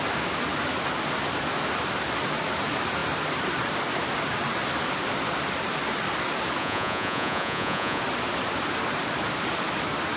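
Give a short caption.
Muddy floodwater rushing through a building's hallway, a loud, steady wash of fast-moving water.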